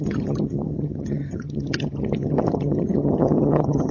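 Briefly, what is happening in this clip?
Thin broth poured from a clay pot through a hand into another clay pot, trickling and splashing onto fish.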